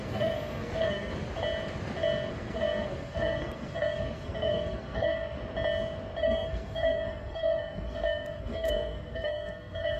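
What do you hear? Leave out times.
Electric commuter train running on the line, wheels clicking over the rail joints with a low rumble.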